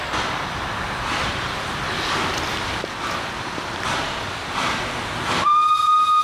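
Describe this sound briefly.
A Krupp fireless steam locomotive hauling a train of tank wagons.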